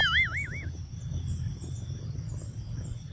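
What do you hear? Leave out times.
Outdoor ambience.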